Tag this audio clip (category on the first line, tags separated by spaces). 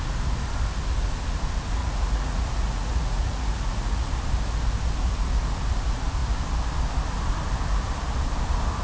Soundscapes > Nature
soundscape natural-soundscape phenological-recording field-recording meadow alice-holt-forest nature raspberry-pi